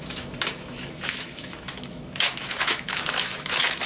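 A small plastic packet of plumbing fittings crinkling as it is handled and pulled open by hand. Short crackles come in bursts, growing busier and louder about two and a half seconds in.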